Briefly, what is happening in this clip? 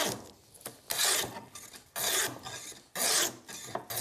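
Lie-Nielsen No. 40½ scrub plane taking heavy cuts along the edge of a board, dimensioning it in width down to a scribed line.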